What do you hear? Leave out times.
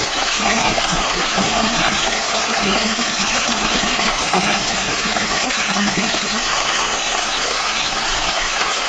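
Running water from a babbling stream, a steady trickling and gurgling that does not change. It is the masking sound bed of a subliminal audio track.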